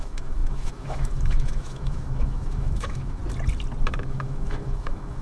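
Water sloshing and splashing, several short irregular splashes over a steady low rumble.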